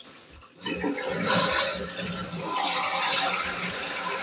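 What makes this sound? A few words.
running water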